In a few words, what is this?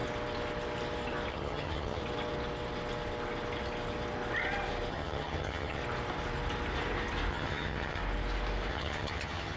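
kitten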